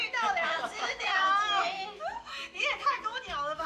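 Several high-pitched women's voices exclaiming and laughing together, in excited reaction around a table.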